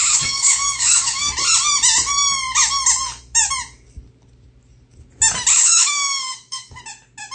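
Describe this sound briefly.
A squeaky dog toy inside a sock being chewed by a West Highland white terrier: long runs of quick squeaks, each bending in pitch.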